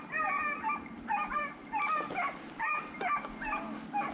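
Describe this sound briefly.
A pack of hunting hounds baying and yipping on a rabbit's trail: many short, high calls overlapping one another.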